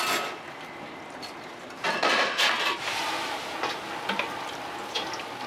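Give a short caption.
Wok station in a restaurant kitchen.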